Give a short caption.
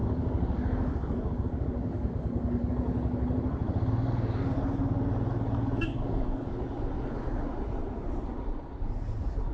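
Motorcycle engine running at a steady, even pace while riding uphill, over a steady rumble of road and wind noise.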